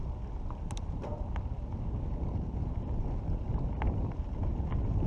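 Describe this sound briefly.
Wind buffeting the microphone together with a mountain bike's tyres rumbling over a rough dirt road, a steady low noise.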